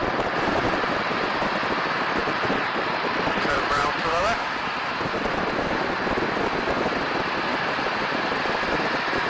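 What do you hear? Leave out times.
Loud, steady rush of wind buffeting the microphone, mixed with the biplane's engine running in flight.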